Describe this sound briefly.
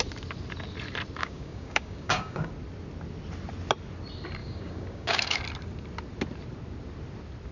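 Ice cubes clinking against a glass as a highball is stirred with a long metal bar spoon: a string of sharp, irregular clinks.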